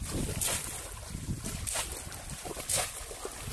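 Shallow pond water splashing as a bamboo cone fish trap is plunged down into it and a man wades forward, about once a second.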